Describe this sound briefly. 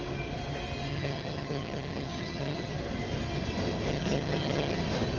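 Freight train of CSX coal hopper cars rolling past at close range.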